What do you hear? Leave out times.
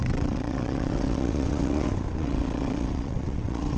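Suzuki DR-Z400S's single-cylinder four-stroke engine running under way on a gravel track, its pitch rising and falling with the throttle, with scattered knocks as the bike rides over bumps and stones.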